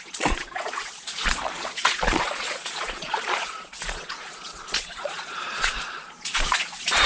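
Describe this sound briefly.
A hooked salmon splashing and swirling at the river's surface while being played near the bank.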